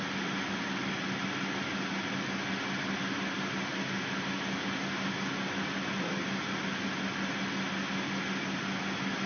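Steady hum inside the cabin of a 2006 MCI D4500CL coach standing almost still: the diesel engine idling under a steady low drone, with the air conditioning blowing.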